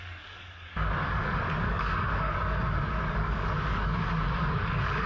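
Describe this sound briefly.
Ice hockey play heard from a goalie's helmet camera: scattered sharp clicks and knocks of sticks, puck and skates on the ice.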